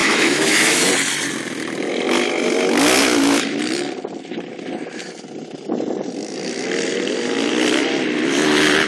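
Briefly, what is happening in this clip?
Motocross dirt bike engine revving, the revs rising and falling again and again as the bike is ridden round the track, growing louder and fainter as it passes.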